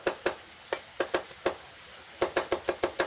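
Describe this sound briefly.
Knife chopping on a cutting board.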